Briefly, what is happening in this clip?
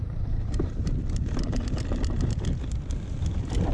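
Mountain bike descending a rough grass and dirt trail: wind buffeting the camera microphone, tyres rumbling over the ground, and the bike rattling with many small knocks over bumps.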